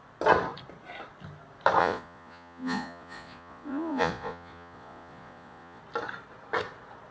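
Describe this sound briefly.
Metal tongs clanking against a steel wok while stir-frying vegetables, about seven sharp, irregularly spaced clanks.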